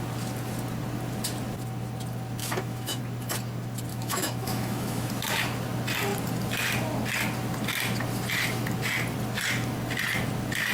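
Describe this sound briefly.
Scattered knocks and clinks of kitchen utensils.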